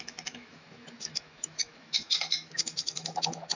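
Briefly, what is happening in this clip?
A stirring rod swirled through water in a glass kettle jar, clicking and clinking irregularly against the glass.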